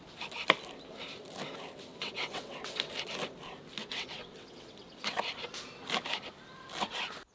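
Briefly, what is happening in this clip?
Kitchen knife chopping fresh herbs on a wooden cutting board: quick, irregular knocks of the blade through the leaves onto the board.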